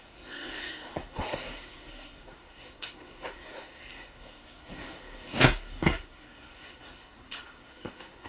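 Rustling and light clicks of someone moving and handling things close to the microphone, with two louder knocks about half a second apart in the middle.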